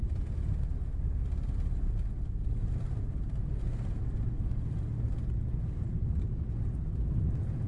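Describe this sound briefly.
Cabin noise of an Airbus A340-300 on takeoff: its four CFM56-5C engines at takeoff thrust heard through the fuselage as a loud, steady low rumble, as the aircraft lifts off the runway and climbs.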